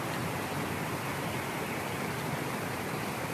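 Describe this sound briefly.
Mountain stream rushing over rocks in small cascades.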